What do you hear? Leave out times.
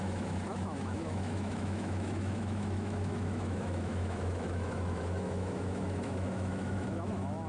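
Kubota DC70 Pro combine harvester's diesel engine running steadily under load as it harvests and crawls on tracks through soft, muddy rice paddy.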